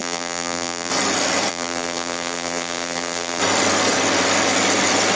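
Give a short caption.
A spinning steel valve ball being machined on a lathe, with the finishing tool rubbing against the ball's surface: a steady, dense scraping hiss over a low machine hum, with a faint steady tone.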